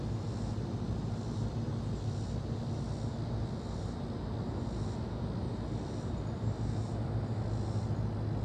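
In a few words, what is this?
outdoor ambience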